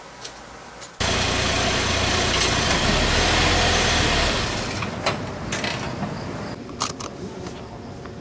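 Soft laptop keyboard clicks, then a sudden cut to loud car engine and road noise lasting about three seconds. It eases to a lower steady hum with a few sharp clicks.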